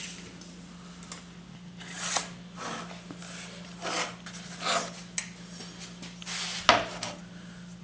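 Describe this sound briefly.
Workshop handling sounds: scattered clicks, taps and short scrapes of a tape measure, a pencil and lumber being handled on the saw table, over a steady low hum.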